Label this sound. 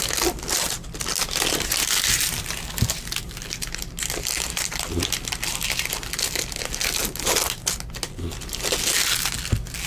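card pack wrapper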